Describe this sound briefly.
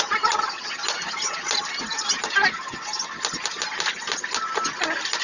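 Kitchen knife chopping on a plastic cutting board: irregular sharp taps, some in quick runs and others with short pauses between.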